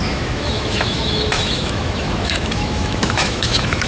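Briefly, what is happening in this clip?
Plastic toy monster trucks click and knock as they are handled.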